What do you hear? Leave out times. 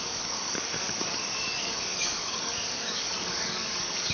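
Steady high-pitched buzzing of insects.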